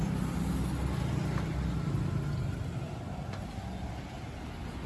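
Road traffic running past: a motor vehicle's low engine rumble, strongest over the first few seconds and then easing off.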